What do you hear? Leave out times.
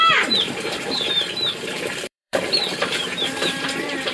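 Chickens: many short, high chirps throughout.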